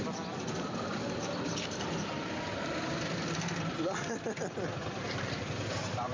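Street traffic noise: a steady low engine hum under people talking close by.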